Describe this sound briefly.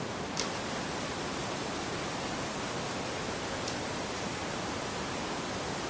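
Steady hiss of the recording's background noise.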